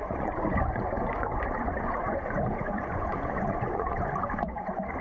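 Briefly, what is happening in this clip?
Underwater sound from an action camera as a snorkeler dives: a muffled, steady rush of water and bubbling with scattered small clicks.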